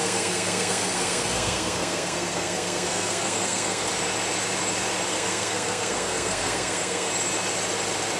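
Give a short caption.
John Deere 8700 self-propelled forage harvester running steadily under load while chopping corn.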